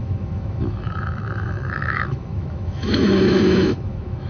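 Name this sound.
caracal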